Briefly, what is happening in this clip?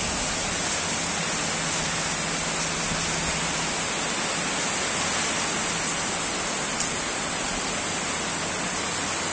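Steady heavy typhoon rain pouring down in a hiss, with no let-up.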